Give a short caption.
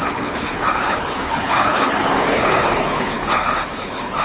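A car passing on the road.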